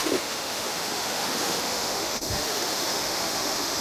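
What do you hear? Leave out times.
Creek water rushing over rocks close by: a steady, even rush of fast-flowing current.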